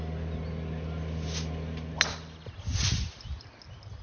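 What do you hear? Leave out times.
Golf irons striking balls on a practice range.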